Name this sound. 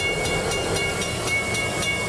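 crossing bell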